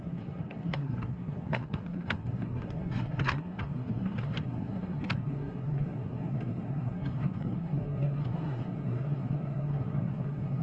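Steady low hum of a moving car's engine and road noise heard from inside the cabin, with scattered crackles of paper in the first half as a letter is opened and unfolded.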